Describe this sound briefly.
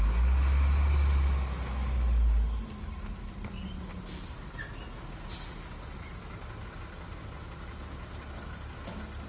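Leach Alpha rear-load garbage truck running.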